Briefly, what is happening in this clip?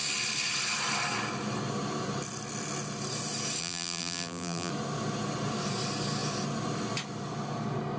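Wood lathe running with a steady hum while a hand-held turning tool cuts the spinning face of a small wooden lid. The cutting is a hiss that comes in passes, broken by short pauses when the tool lifts off.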